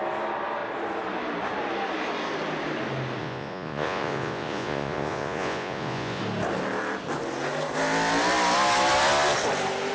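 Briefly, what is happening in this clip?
Toyota Camry NASCAR stock car's V8 engine running hard on track, its pitch climbing and dropping repeatedly as it accelerates and shifts.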